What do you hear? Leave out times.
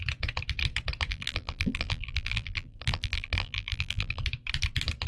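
TG67 V3 mechanical keyboard with Salmon tactile switches and Toffee Bunny PBT keycaps typed on quickly and continuously: a dense stream of keystrokes.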